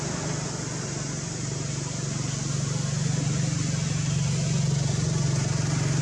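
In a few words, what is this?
vehicle engine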